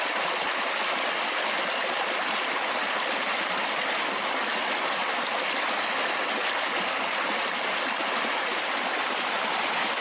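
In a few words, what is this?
stream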